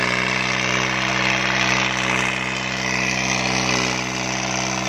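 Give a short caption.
New Holland 3630 tractor's diesel engine running steadily under load as it pulls a disc harrow through ploughed soil.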